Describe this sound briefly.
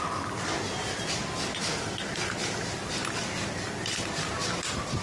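Steel hand tools clicking and knocking against a Honda CD-70 engine's clutch assembly as its lock nut is tightened with a clutch-holder tool and tube wrench.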